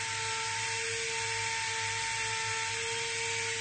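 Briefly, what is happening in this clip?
Portable crankshaft grinding machine running steadily: a constant motor whine over a hiss and a low hum.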